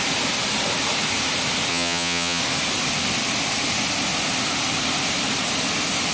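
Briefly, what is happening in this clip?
Waterfall rushing steadily: an even wash of water noise that doesn't let up.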